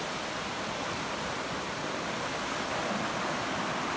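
River running high and fast over shallow riffles: a steady rush of water.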